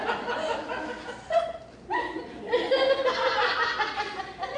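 An audience laughing, in two swells with a short lull about two seconds in.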